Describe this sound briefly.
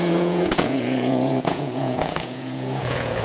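Mitsubishi Lancer hill-climb race car's engine revving hard through the gears. Its pitch climbs and drops back again and again at each shift, with a few sharp cracks along the way.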